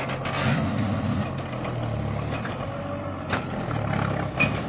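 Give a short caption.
Engine of a loaded M35A2 6x6 army truck running steadily at low speed as the truck crawls along a stony track.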